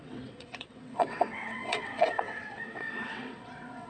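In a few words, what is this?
rooster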